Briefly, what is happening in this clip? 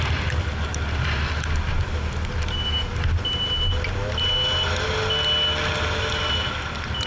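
Snowmobile engine running steadily.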